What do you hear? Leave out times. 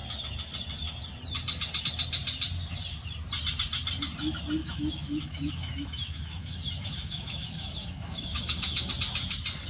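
Outdoor insect chorus.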